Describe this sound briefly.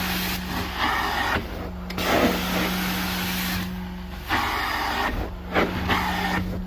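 Stair tool of a hot-water extraction ("steam") carpet cleaner working over carpeted stair treads.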